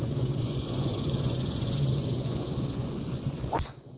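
Golf driver striking a ball off the tee: one sharp crack about three and a half seconds in, over steady background noise.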